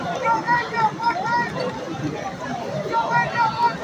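Voices talking at some distance over a general murmur of crowd chatter.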